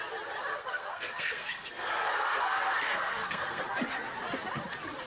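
Laughter, including a man laughing, swelling up again about one and a half seconds in.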